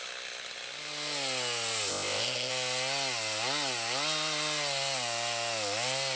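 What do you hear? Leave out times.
Gas chainsaw cutting dead white oak. It revs up and drops back in a series of short rises and falls.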